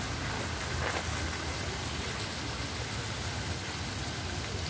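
Steady splashing and hiss of a jet fountain falling into its stone basin, over a constant low rumble.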